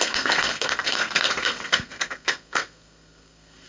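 A small audience applauding, many hands clapping irregularly, thinning out and stopping near the end.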